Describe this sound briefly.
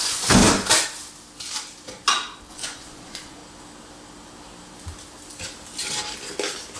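Kitchen clatter from handling cups and a plastic blender jar on the counter.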